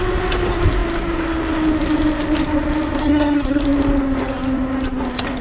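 Bicycle rolling along a concrete sidewalk: a steady hum that slowly falls in pitch as the bike slows, over a low rumble, with a few faint high chirps and clicks.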